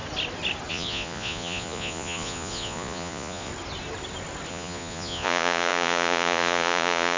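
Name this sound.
river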